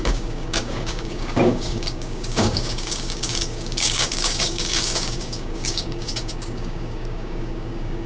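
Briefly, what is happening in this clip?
Trading card pack in clear plastic wrapping being handled and torn open.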